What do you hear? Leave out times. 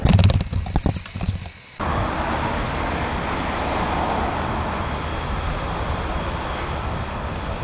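Footsteps crunching on a gravel path, a few uneven steps.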